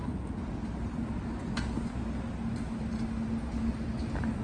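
Low rumble of road traffic, with a steady low hum coming in about halfway through and a brief click about two seconds in.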